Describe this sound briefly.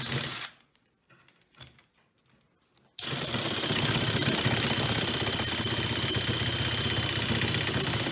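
Drill-driven DIOLD reciprocating-saw attachment cutting a dry birch board: the drill motor's steady whine over the blade's rattling, clattering strokes.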